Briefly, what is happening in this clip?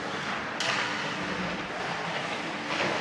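Ice hockey on the rink: skates scraping the ice and sudden knocks of stick, puck or bodies against the boards over a steady arena din.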